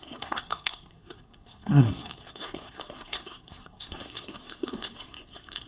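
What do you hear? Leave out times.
Close-up eating sounds: crispy roast lamb skin and fat crackling and crunching as they are torn apart by hand and chewed, with many small clicks and crackles.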